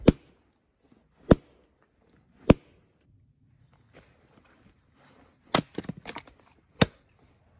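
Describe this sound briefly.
A small camping axe striking and splitting short rounds of dry, hard spruce.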